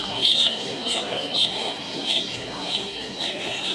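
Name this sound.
budgerigar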